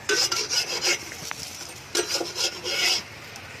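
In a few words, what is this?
spatula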